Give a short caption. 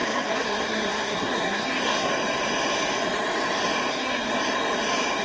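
Gas torch burning steadily, its flame aimed into a clay crucible of melting sterling silver.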